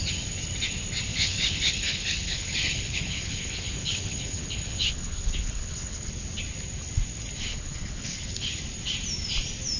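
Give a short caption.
Steady high-pitched insect drone.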